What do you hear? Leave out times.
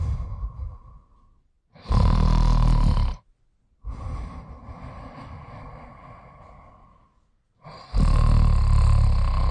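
A person snoring.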